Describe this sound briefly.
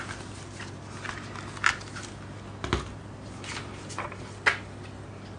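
Gloved hands handling a Blu-ray disc case and its printed paper artwork.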